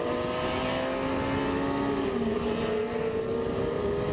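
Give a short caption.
Onboard sound of a motorcycle ridden hard on a race track: its engine note climbs and falls with the throttle, with a few sudden pitch jumps at gear changes, over a steady rush of wind.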